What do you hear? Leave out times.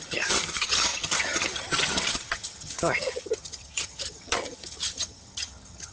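Knife cutting burbot fillets into small chunks on snow-packed ice: scattered soft taps and clicks.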